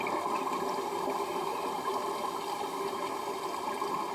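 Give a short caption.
Underwater ambience from scuba divers: a steady bubbling rush of exhaled regulator bubbles, heard through the water, swelling a little now and then.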